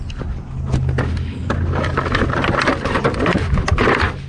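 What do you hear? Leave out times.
Climbing harness hardware being handled: metal carabiners and rings clicking and clinking among rustling straps and rope.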